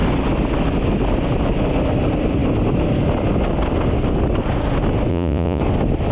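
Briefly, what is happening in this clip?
Motorcycle riding at road speed: steady engine, road and wind noise on the microphone.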